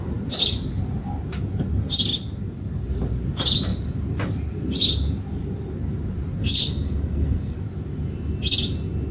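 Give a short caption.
A bird chirping.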